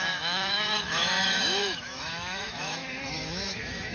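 Small two-stroke gas engine of a 1/5-scale RC off-road car running, its pitch rising and falling over and over as the throttle is worked. It gets quieter from about halfway.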